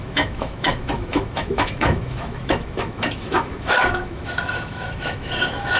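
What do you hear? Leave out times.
Cylinder head of an air-cooled VW Beetle flat-four engine being worked by hand off its studs during a teardown: scattered metallic clinks, knocks and scrapes.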